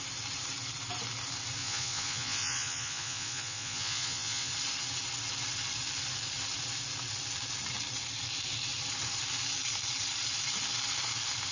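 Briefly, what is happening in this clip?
Beef round searing in olive oil in a hot frying pan: a steady sizzle with a few small pops.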